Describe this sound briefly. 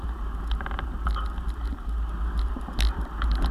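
Mountain bike ridden over a rough dirt and gravel trail, heard from a camera on its handlebars: a constant low rumble with many sharp knocks and rattles as the wheels hit bumps.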